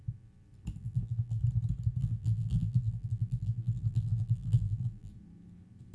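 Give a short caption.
Typing on a computer keyboard: fast runs of keystrokes that stop briefly a few times before going on.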